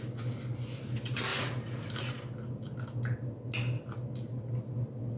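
Close-up eating sounds from a blue crab seafood boil: irregular cracks and snaps of crab shell being broken, with wet chewing and smacking, over a steady low hum. The loudest crackle comes about a second in.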